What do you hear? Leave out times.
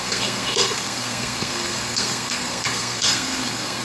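Metal scraping and tapping on a stainless steel pot as cake batter is poured out into a foil tray. Scattered light clicks come first.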